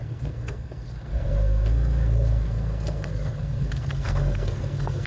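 Jeep Wrangler LJ's 4.0-litre straight-six engine running at low revs as the Jeep crawls over rocks, getting louder about a second in as throttle is added. Scattered clicks and knocks from the tyres on the rock.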